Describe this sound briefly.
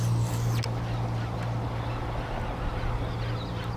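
Steady low hum of the fishing boat's motor.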